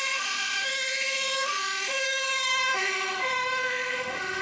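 Fire engine two-tone siren sounding continuously, its pitch stepping back and forth between two notes, typical of an Austrian fire truck's horn.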